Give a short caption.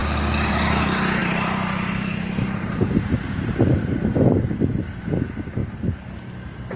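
A bus drives past on the road.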